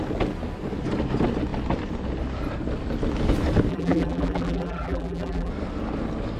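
Giant Reign E+ electric mountain bike riding down a rough trail: the knobby Maxxis Assegai tyres rumble steadily over dirt and rocks, with frequent knocks and rattles from the bike over the bumps.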